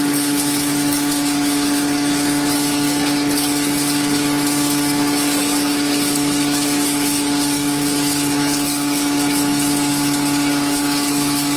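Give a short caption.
Soybean grinding mill running steadily while it grinds soybeans fed from its hopper: a loud, even motor hum with one strong tone and a hiss over it.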